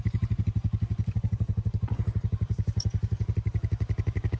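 An engine idling close by with a steady, rapid beat of about ten pulses a second.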